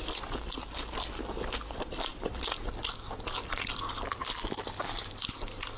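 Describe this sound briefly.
Close-miked eating: a dense, continuous run of bites, crunches and chewing sounds, with many short sharp clicks.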